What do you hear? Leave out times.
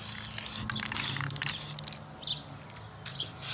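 Aerosol spray-paint can hissing in short bursts onto a truck hood, with scattered clicks and rattles from the can being handled. A steady low hum runs underneath.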